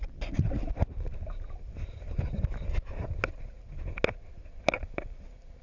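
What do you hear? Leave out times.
Underwater water movement, irregular low rumbling and sloshing.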